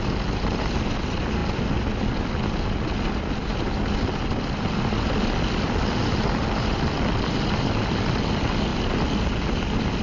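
KTM 390 Adventure's single-cylinder engine running steadily at highway cruising speed, about 110–117 km/h, under a constant rush of wind over the rider's camera microphone.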